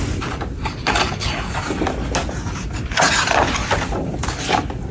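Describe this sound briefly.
Pages of a hardcover picture book being turned by hand.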